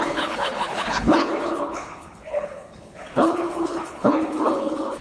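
Dog barks and whines imitated by a person: a few short, drawn-out yelping calls, three of them standing out in the second half.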